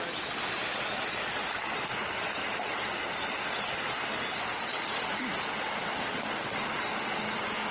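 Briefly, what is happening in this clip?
Steady outdoor ambience at a pond's edge.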